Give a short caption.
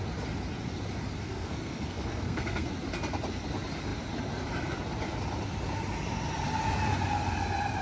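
Double-stack intermodal freight train rolling past: a steady rumble and clatter of steel wheels on rail under the container cars.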